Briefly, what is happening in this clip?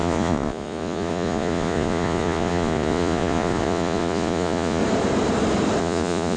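Diesel locomotive running steadily close by: a dense, continuous rumble with hiss.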